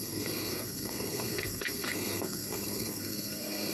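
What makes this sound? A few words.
insects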